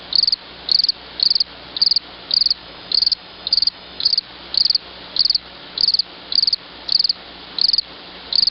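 A cricket chirping in a steady, even rhythm, about two short, high chirps a second.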